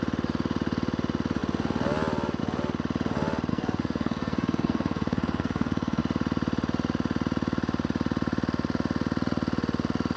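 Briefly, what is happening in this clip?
Dirt bike engine running steadily at trail-riding revs.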